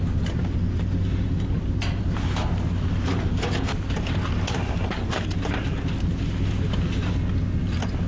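A steady low motor hum, with scattered short clicks and light knocks over it.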